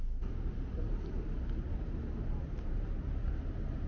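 Steady low rumble of a parked car running, heard inside its cabin.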